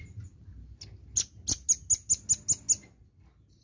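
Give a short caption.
Velvet-fronted nuthatch calling.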